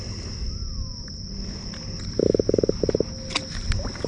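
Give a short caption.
A small black drum held out of the water, drumming: rapid low croaking pulse trains in two bouts.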